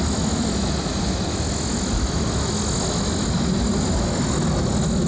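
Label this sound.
jet airliner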